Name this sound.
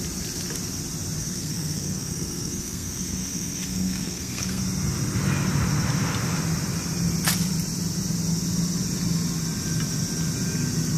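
vehicle engine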